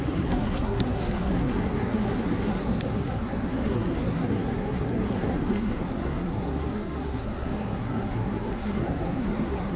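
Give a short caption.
Suzuki Jimny Sierra on the move: steady engine drone under constant road and tyre rumble, its pitch easing down and coming back up slightly as the throttle changes.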